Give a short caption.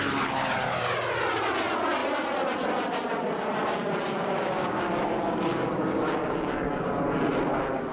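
Screamin' Sasquatch jet Waco biplane flying past and climbing away: its Pratt & Whitney R-985 nine-cylinder radial engine and propeller, mixed with the GE CJ610 turbojet under its belly. It runs loud at full power.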